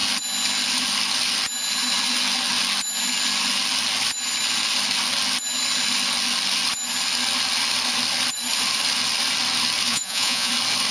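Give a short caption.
Antique coin-op moving model's works running with the case open: after a few handling clicks.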